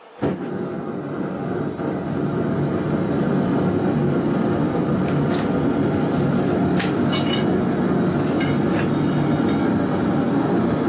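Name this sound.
hammer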